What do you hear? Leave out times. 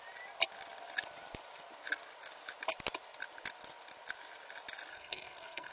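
Scattered small metal clicks and ticks as 10mm bolts are threaded by hand into a throttle body flange with a socket on an extension.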